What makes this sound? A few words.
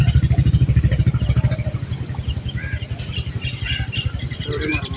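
engine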